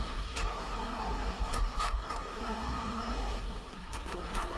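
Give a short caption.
Formula Student race car's engine heard from on board, its revs climbing and falling again and again as the car accelerates and brakes through the corners.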